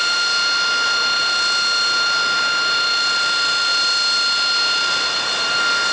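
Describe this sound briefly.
Rolls-Royce Pegasus vectored-thrust turbofan of an AV-8B Harrier II Plus running at a steady setting: a high, unchanging whine over a steady rush of jet noise.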